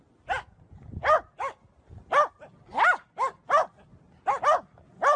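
A dog barking repeatedly: about ten short, high barks, each rising and falling in pitch, coming singly and in pairs.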